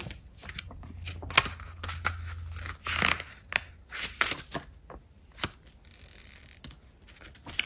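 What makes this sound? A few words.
book pages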